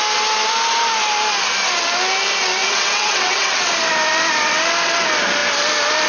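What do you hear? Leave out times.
A few light knocks and rustles.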